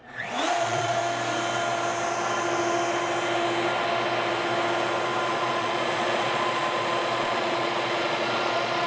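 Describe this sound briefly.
Plunge router with a one-inch ultra shear bit starts up and runs at a steady high whine, set to speed five, while taking a half-millimetre surfacing pass across a butcher block.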